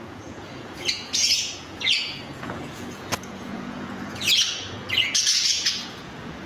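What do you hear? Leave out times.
Caged pet budgerigars chirping and squawking in many short bursts of high calls.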